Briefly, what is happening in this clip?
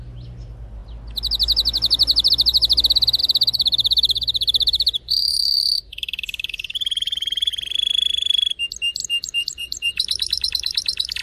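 Male canary singing.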